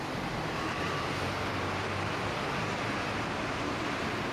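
Steady street traffic noise: a continuous wash of road noise with a low engine hum through roughly the first half.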